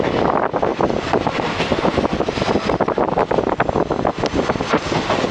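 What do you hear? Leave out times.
Passenger train running at speed, heard from inside a coach: a steady rush of wheel and wind noise with many irregular clicks, knocks and rattles.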